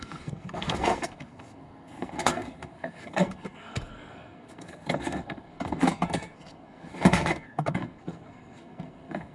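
A series of irregular knocks, clatters and rustles, the loudest about seven seconds in: someone moving about and handling gear, getting a coffee setup out.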